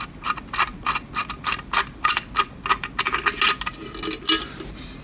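Small metal screw cap of a stainless steel hip flask being turned and worked with the fingertips: a quick run of light metallic clicks, about five a second. Then a single much louder click a little before the end as the hinged lid comes free.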